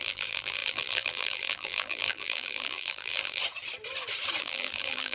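Wire balloon whisk beating a thin milk marinade in a stainless steel bowl, its wires scraping and clicking against the metal in rapid, steady strokes.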